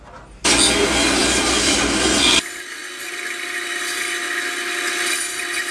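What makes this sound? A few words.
bandsaw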